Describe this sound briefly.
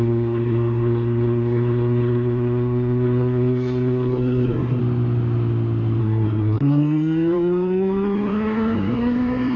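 Motorcycle engine heard from the rider's seat, running at a steady cruise.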